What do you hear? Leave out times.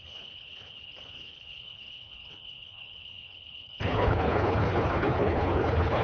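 Crickets chirping in a steady, high-pitched night chorus, with a few faint rustles.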